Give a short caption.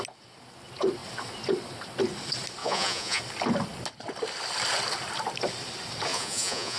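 Wind buffeting the microphone over water lapping against a small fishing boat's hull, with scattered knocks and clatters of someone moving and handling gear on the deck.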